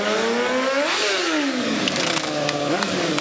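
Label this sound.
motorcycle engine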